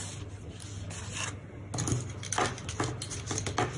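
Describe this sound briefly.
Blue cardstock being lifted and creased along a ruler.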